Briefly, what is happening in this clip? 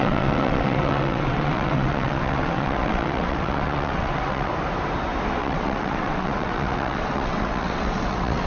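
Boeing 747-400 freighter's four jet engines.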